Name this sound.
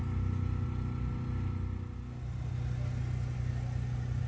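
engine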